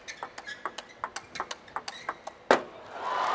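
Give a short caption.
Table tennis rally.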